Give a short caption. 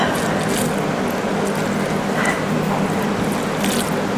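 Close-miked eating sounds: chewing, wet mouth and lip smacks, and fingers mixing rice and curry on a plate, as scattered short clicks and squishes over a steady low hum.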